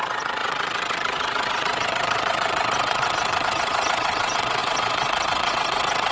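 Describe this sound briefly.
Volkswagen LT 35's 2.8-litre four-cylinder turbo-diesel idling with a steady diesel clatter.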